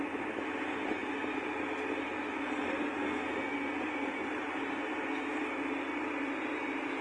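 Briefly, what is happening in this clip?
Valtra tractor's diesel engine running steadily under way, heard from inside the closed cab as an even, unbroken drone.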